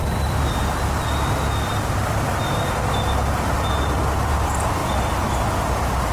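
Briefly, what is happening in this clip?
Four-cylinder piston engines of light aircraft running at low taxi power, a faint, steady, distant drone.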